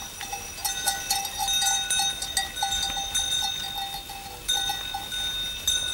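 Bells on the collars of a running goat herd clanking and ringing, with a steady run of strikes about two or three a second and lighter jingling over it; the lowest-pitched bell falls silent about four and a half seconds in.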